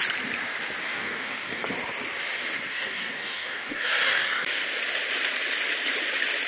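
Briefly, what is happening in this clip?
Mountain stream water rushing and gurgling over rocks in a steady flow.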